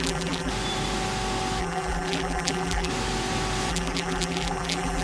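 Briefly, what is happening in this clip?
Laser cutting machine running as it works over an acrylic sheet: a steady hiss with a constant hum, even throughout.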